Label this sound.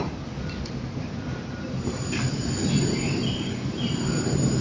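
handling noise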